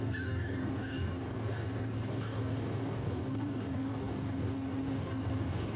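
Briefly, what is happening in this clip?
CSX M648 freight train rolling through a grade crossing, its boxcars and tank cars passing close by. The wheels clatter over the rail joints over a steady, loud rumble.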